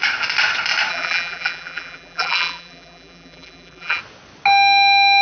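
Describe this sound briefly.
Sound decoder in an H0 Acme E402 model locomotive, playing recordings of a real E402 electric locomotive through its small speaker.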